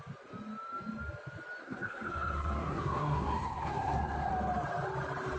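A siren wailing: one slow rise and fall in pitch, beginning to rise again near the end, over a low engine rumble that comes in about two seconds in.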